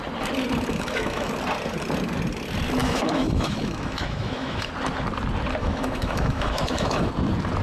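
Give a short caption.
Mountain bike rolling over a rough dirt trail, its tyres and frame rattling over bumps.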